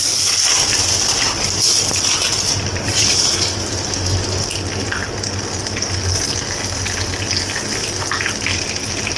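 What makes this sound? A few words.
aluminium foil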